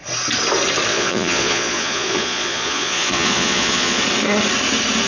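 Kitchen tap turned on about a quarter second in, then water running in a steady stream into a plastic watering can held under it.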